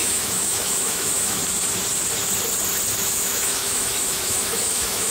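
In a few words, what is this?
insects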